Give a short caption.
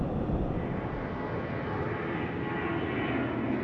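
Jet engines of a Boeing 757-200 climbing out after takeoff, a steady loud rush of noise.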